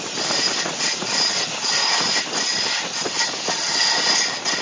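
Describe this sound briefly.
A turning gouge cutting into a spinning blank of aged grapefruit wood on a wood lathe: a continuous scraping hiss of shavings peeling off, broken by rapid clicks as the tool meets the turning surface.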